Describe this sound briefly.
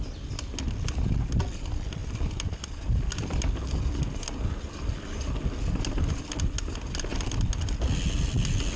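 Trek Fuel EX full-suspension mountain bike riding a dirt singletrack: tyres rolling over the dirt with a steady low rumble, and the bike rattling and clattering in many small knocks over bumps. A higher hiss comes and goes several times.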